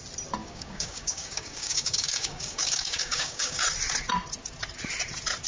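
Kitchen knife scraping and prying coconut flesh out of a coconut shell half, with many short irregular clicks and scrapes of the blade against the shell and flesh. The shell was heated briefly on the stove so the flesh comes away from it.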